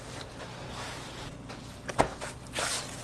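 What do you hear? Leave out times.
Coarse breadcrumbs rustling and crunching as gloved hands press a bread sandwich into a metal tray of crumbs and scoop more over it, in irregular scratchy strokes.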